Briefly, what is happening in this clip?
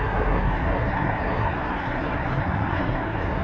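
Wind buffeting the camera microphone of a cyclist riding a bicycle along a city street, with the rumble of passing cars and trucks.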